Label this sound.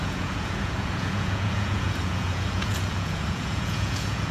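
traffic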